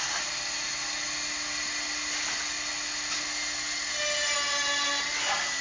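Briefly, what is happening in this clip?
US Concepts CRD-300 automatic handrail drilling machine running, its spindle motor giving a steady whine while the bit drills baluster holes into a wooden handrail.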